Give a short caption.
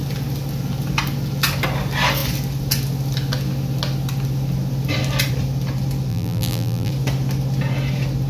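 Fried eggs sizzling on an electric griddle, with a spatula and fork scraping and clicking against the griddle and a plate.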